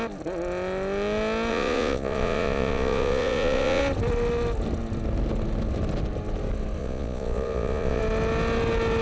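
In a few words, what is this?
motorcycle engine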